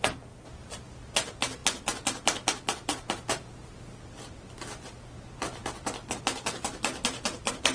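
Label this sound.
felting needle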